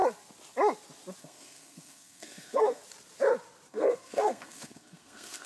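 Dog barking in short sharp barks: three in quick succession, a pause of about two seconds, then four more.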